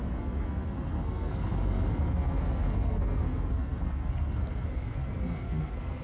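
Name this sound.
fire engine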